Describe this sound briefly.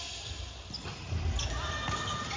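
Volleyball play in a large gym hall: the ball is struck and bounces on the wooden floor again and again. Players' raised voices and calls come in several bursts, ringing in the hall.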